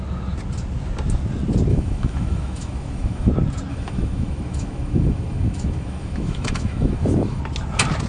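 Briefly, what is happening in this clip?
Steady low diesel hum of a Volvo VNL860 semi truck running at idle, with a few scattered light clicks over it.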